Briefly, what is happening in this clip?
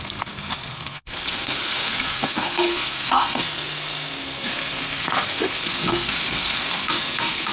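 Green beans, quail eggs and meatballs sizzling as they are stir-fried in a metal wok, the metal spatula scraping and clinking against the pan in repeated strokes.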